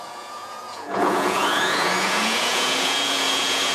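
Cecotec Mambo 12090 Habana kitchen robot's chopping blade pulverising sugar into a fine powder. The motor starts faintly, then about a second in jumps to a loud grinding, its whine rising and then holding steady.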